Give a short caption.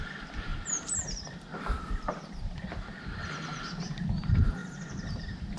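Birds chirping faintly.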